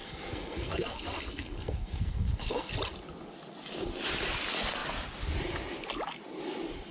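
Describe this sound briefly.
Gusty wind buffeting the microphone.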